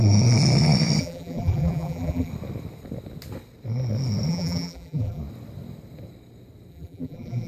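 A woman snoring in deep sleep, one loud snoring breath about every four seconds; the first snore is the loudest.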